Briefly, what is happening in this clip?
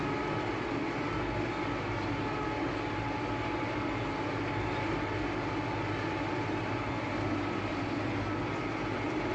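UTB Universal 650 tractor's four-cylinder diesel engine running steadily under load while pulling a combinator (seedbed cultivator), heard from the driver's seat.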